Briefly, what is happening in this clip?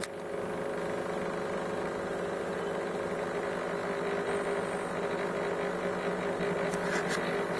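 Aquarium pump humming steadily on several steady tones, with a few scattered clicks.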